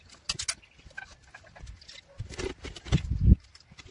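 Scattered light clicks and knocks of car wiring-harness connectors and a sheet-metal head-unit housing being handled at the dashboard, loudest about three seconds in.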